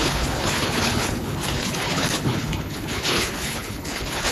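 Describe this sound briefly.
Thin plastic garment bag crinkling and rustling irregularly as a jacket is pulled out of it.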